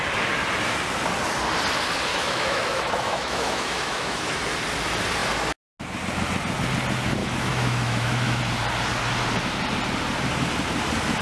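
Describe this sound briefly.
Street traffic on a rain-wet road: trams and a car passing with a steady hiss of tyres on wet pavement and wind on the microphone.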